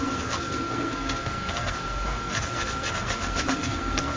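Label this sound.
marker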